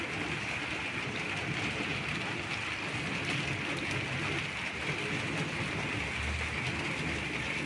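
Rain falling steadily: an even hiss with a low rumble beneath it.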